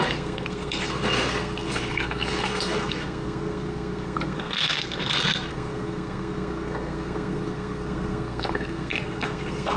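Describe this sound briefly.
Ice cubes and crystal rocks glasses clinking, some clinks ringing briefly, and a pink cocktail poured from a steel cocktail shaker over the ice in the glasses.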